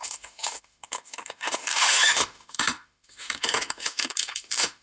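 Clear plastic packaging being handled as a small phone fan is unboxed: irregular crinkling, rustling and clicks, with a longer rustle about two seconds in and one sharp snap near the end.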